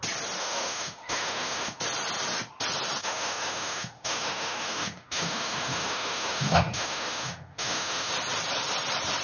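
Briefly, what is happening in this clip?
Compressed-air gravity-feed spray gun spraying paint, a steady hiss.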